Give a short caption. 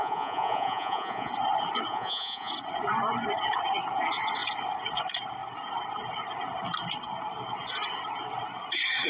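Indistinct talking, with no words clear enough to make out.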